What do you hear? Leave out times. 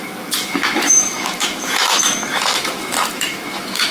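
Close-up eating sounds of someone chewing grilled chicken: irregular wet smacks and short clicks, all the way through. The chicken is tough.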